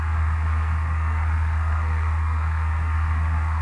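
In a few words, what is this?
hum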